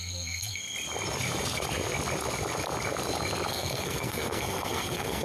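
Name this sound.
boiling pot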